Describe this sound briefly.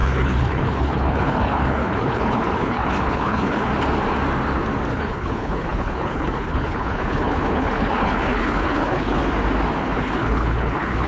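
City road traffic: buses, trolleybuses and cars driving through a crossing, with engine rumble and tyre noise.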